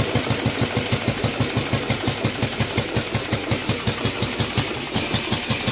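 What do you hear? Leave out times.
1953 Matchless G3LS single-cylinder 350 cc four-stroke engine idling steadily.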